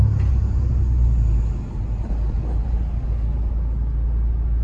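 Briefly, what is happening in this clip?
Honda Civic Si's 2.4-litre four-cylinder running through a crazy loud exhaust, heard from inside the cabin as a steady low drone under way.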